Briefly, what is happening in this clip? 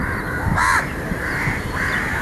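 Birds calling continuously, a dense run of calls over a low rumble.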